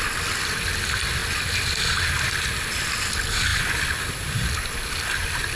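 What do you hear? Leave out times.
Rushing whitewater splashing around a kayak running river rapids.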